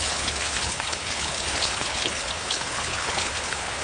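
Fish deep-frying in hot oil in a wok: a steady sizzle with many small crackling pops.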